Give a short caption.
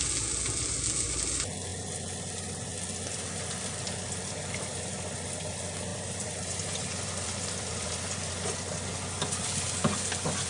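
Egg rolls frying in hot oil in a cast-iron skillet: a steady sizzle.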